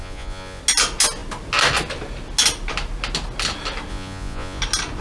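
Hands working a tyre back onto a bicycle wheel rim in a repair stand: irregular sharp clicks and metallic clinks, loudest about one and a half seconds in.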